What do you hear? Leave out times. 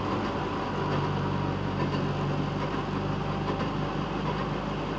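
A railroad motorcar's small engine runs steadily as the car rolls along the track.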